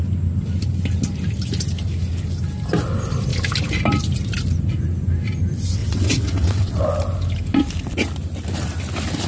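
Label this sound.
bird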